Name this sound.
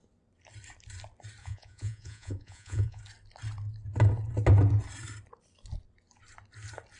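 dog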